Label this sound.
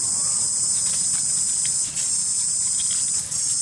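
insects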